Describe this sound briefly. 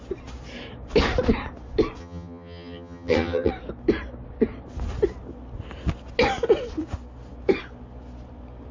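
A person coughing over and over in an asthma coughing fit, unable to stop.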